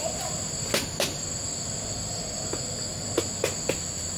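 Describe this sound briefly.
Steady high-pitched insect chirring in two tones, broken by sharp snaps, several in quick pairs, from someone moving on foot through the orchard undergrowth.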